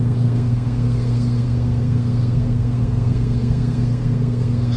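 A steady low background hum, with a few faint soft swishes now and then.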